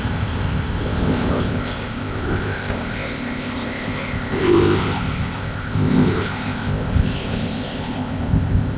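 City street traffic: cars and motor scooters running past, with a louder pass about halfway through.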